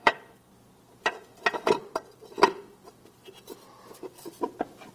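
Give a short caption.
Metal clutch cover of a Honda Goldwing GL1800 engine being fitted by hand over a new gasket onto the crankcase: a series of light, irregular metallic clinks and knocks as cover, gasket and case touch.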